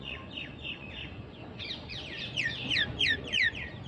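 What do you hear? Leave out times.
Wild birds calling in a chorus.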